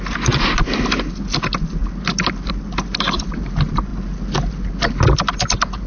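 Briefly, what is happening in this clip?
Small clicks, taps and scrapes from fingers and a small flat-blade screwdriver working a miniature toggle switch and its wire connector inside an opened RC transmitter case.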